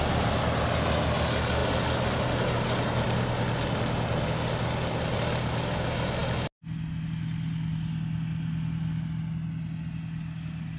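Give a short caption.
Farm tractor's diesel engine running steadily, a constant low drone, typical of a tractor pulling a rotary mower through pasture.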